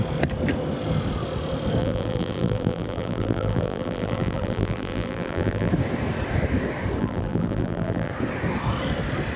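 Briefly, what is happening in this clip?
Honda CB125F's single-cylinder four-stroke engine running at low speed under the rider, its note drifting gently up and down, mixed with steady wind and road rush as the motorcycle filters slowly through queued traffic.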